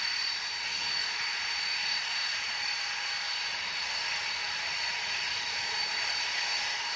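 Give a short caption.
Ilyushin Il-76's four turbofan engines running at taxi power as the jet taxis toward the listener: a steady rushing jet noise with a high whine on top.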